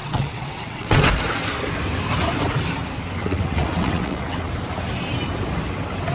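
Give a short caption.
A boat's outboard motor runs steadily at low speed.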